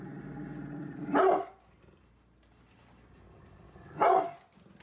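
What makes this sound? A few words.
dog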